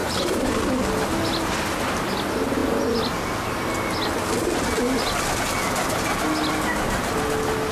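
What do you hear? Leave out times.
Pigeons cooing over and over in short groups of low, soft calls, with faint chirps from other birds.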